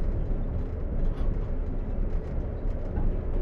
Somewhere between Tashkent and Bukhara, Uzbekistan - Night train
the night train!